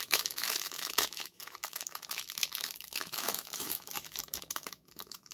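Foil Pokémon booster pack wrapper crinkling and crackling as it is torn open and worked by hand, with dense irregular crackles throughout.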